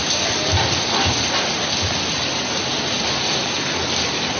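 Heavy rain falling, a steady even hiss, with a couple of soft low thumps about a second in.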